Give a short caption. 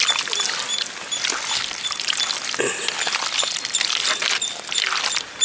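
Ingredients being poured into a cooking vessel, with irregular crackling and scraping.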